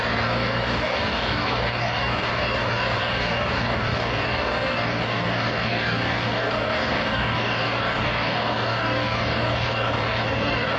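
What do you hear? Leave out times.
Caterpillar 3406E six-cylinder diesel in a Peterbilt 379 semi truck, running steadily at idle.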